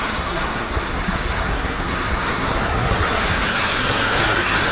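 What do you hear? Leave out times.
Electric motor and propeller of a ParkZone T-28 radio-controlled model plane, heard from a camera on board: a steady high whine that shifts a little in pitch a couple of times, over heavy wind rush and buffeting on the microphone.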